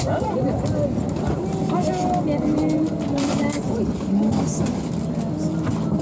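Indistinct chatter of several passengers' voices inside an airliner cabin, over a steady cabin hum, with a few light clicks.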